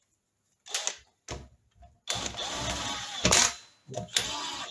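DeWalt cordless drill-driver spinning big-end nuts down onto the conrod bolts of a Triumph Trident crankshaft, in trigger bursts: two short ones, then a longer run of about a second and a half with the motor speeding up and slowing down, and one more near the end.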